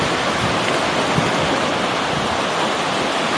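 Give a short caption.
Steady wash of small sea waves breaking on a sandy beach, with wind gusting on the microphone in low rumbles.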